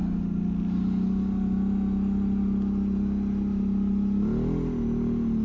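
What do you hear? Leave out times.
V-twin ATV engine running steadily under way, its note shifting up and down a little a few times.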